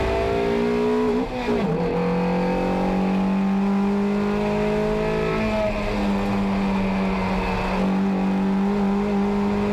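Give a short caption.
Toyota MR2 race car's engine heard from inside the cabin, pulling hard through the gears. Its pitch climbs and drops sharply at each upshift.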